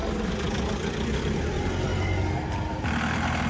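Off-road vehicle engines running at low revs, a steady low hum. About three seconds in the sound jumps suddenly louder, with an engine running close by.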